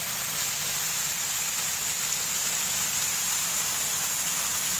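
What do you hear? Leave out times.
Muddy floodwater from an overflowing river rushing and pouring over a concrete edge, a steady, unbroken noise of moving water.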